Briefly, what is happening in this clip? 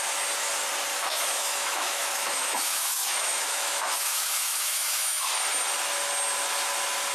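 Vacuum cleaner running steadily with a high whine, its rushing air rising and falling in surges.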